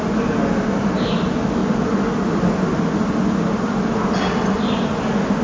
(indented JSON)
{
  "title": "Schwartzkopffstraße, Berlin, Germany - Kirschbaum mit Bienen und anderen Insekten",
  "date": "2020-04-12 13:00:00",
  "description": "Ein Sonntagmittag während des Corona-Lockdowns, ein Kirschbaum in voller Blüte mit, offenbar, Tausenden Insekten, vor allem Honigbienen.\nA Sunday noon during the Corona-lockdown, thousands of all kinds of bees in a fully flowering cherry-tree.\nUna domenica al mezzogiorno durante il cosi detto lockdown, migliaia di una grossa varieta di api in un albero di ciliege.",
  "latitude": "52.53",
  "longitude": "13.38",
  "altitude": "38",
  "timezone": "Europe/Berlin"
}